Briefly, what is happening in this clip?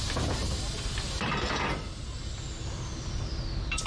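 Car engine running as the car pulls off the auto ferry, a steady low rumble with a few sharp knocks as it rolls over the steel ramp.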